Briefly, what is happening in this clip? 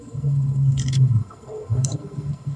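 Small knife carving the hook end of a wooden stick: light clicks as the blade nicks off shavings, a few times, over a low rubbing sound of the blade and hands working the wood.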